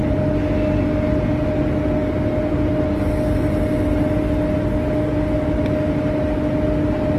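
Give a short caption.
Interior of an EMU electric suburban train carriage in motion: a steady running rumble with a constant two-note electrical hum.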